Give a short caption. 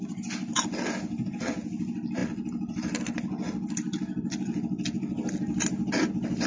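Chewing and crunching of Oishi spicy prawn crackers.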